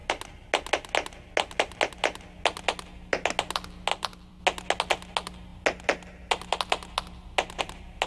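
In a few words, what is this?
clicks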